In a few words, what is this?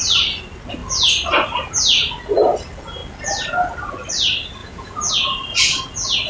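bird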